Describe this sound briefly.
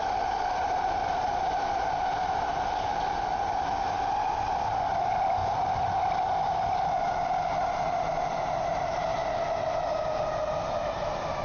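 Electric traction whine of an SMRT C151A metro train heard from inside the car.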